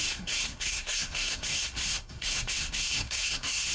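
Power drill with a 7.5 mm bit run in reverse, its trigger blipped in quick bursts about five a second, each a short rising whine, then held in one steady whine near the end. The backwards-turning bit is rubbing a 3D-printed hole slightly wider for a friction-fit DC input jack.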